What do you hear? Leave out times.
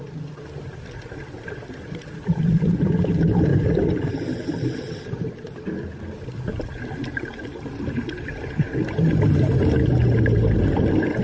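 Scuba diver breathing underwater through a regulator.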